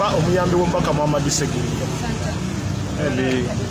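A man speaking for about the first second and a half and again briefly near the end, over a steady low engine hum of road traffic.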